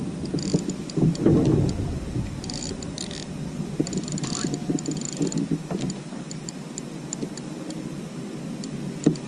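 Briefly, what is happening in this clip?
Water slapping against a plastic fishing kayak's hull while a hooked fish is played on a spinning rod, with many small clicks and ticks from the reel and tackle.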